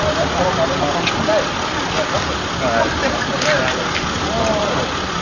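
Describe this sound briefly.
Steady low rumble of a running vehicle engine.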